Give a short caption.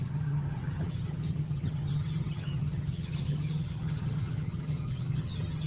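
Steady low rumble with short faint high chirps scattered through it.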